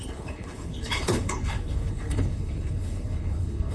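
A heavy door's push-bar latch clunks once about a second in, over a steady low rumble.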